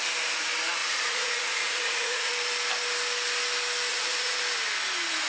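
Upright bagless vacuum cleaner running, a loud steady rushing noise with a steady whine; near the end the whine falls in pitch as the motor slows. It runs but doesn't clean, its hose clogged.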